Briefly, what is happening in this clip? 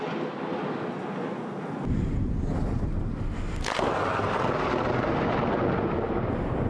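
Close thunder in a rainstorm: loud rolling thunder with rain.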